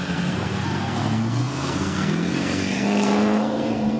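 Modified diesel Ford F-250 pickup accelerating hard, its engine pitch climbing over the first two seconds and then holding. The engine is tuned to over-fuel and 'roll coal', blowing black smoke as it pulls.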